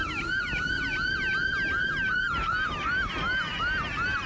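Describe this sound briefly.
Police car siren in yelp mode.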